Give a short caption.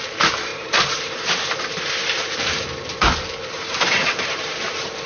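Rustling and a series of sharp clicks and knocks from handling a motorhome's windscreen blind against the glass inside the cab, over a steady hum.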